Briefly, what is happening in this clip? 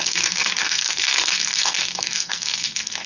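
Thin clear plastic bag crinkling as it is unwrapped from a small action camera by hand.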